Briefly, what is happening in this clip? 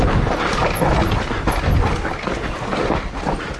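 Mountain bike ridden fast down a rough trail: a constant rushing noise with heavy low rumble, and the bike knocking and rattling irregularly over bumps.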